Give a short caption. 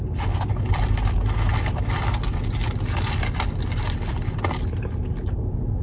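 Steady low hum inside a car's cabin, with scattered small clicks and rustles of hands handling food over a paper tray and eating.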